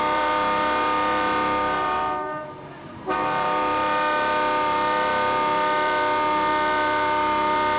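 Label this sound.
goal horn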